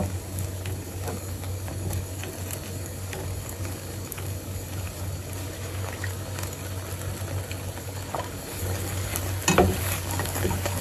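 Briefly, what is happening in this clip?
Food sizzling in a frying pan while it is stirred, with an occasional knock of the utensil.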